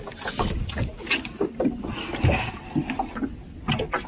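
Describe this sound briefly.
Small boat rocking on choppy sea, with water slapping against the hull, wind on the microphone and many irregular knocks and taps.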